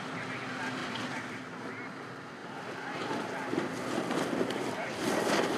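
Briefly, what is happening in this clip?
Race start-gate countdown.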